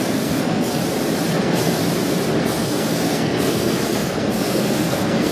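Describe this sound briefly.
Marble spray-painting machine running: a loud, steady hissing and humming machine noise that holds unchanged throughout.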